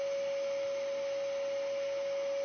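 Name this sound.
vacuum cleaner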